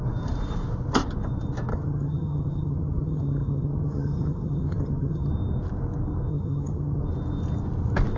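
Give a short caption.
Diesel pickup truck towing a trailer driving past, engine running with a heavy low rumble.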